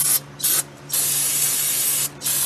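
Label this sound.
aerosol spray can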